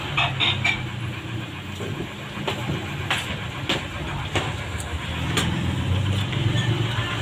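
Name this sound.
wok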